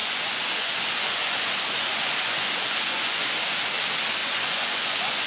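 Rochester Falls rushing steadily, a continuous hiss of water pouring over rock into a pool.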